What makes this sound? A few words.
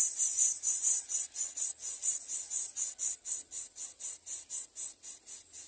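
bird chick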